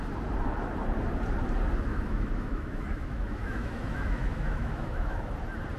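Outdoor city-park ambience: a steady low rumble of distant traffic, with a quick run of about five short bird calls from about three and a half seconds in.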